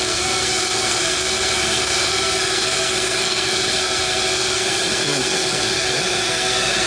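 The electric-motor propellers of the Langley Aerodrome No. 8 tandem tilt-wing VTOL testbed humming steadily in flight. There are several steady tones over a hiss, and the higher ones rise slightly in pitch toward the end.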